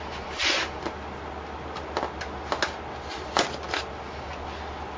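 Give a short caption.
Hands handling a polystyrene foam packaging box: scattered sharp clicks and knocks.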